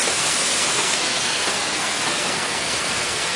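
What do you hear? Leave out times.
Heavy rain shower pouring down steadily, a dense hiss with scattered drop taps.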